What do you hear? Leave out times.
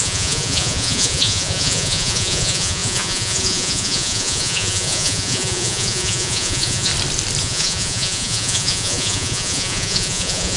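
Chicken kebab patties shallow-frying in hot oil on a tawa.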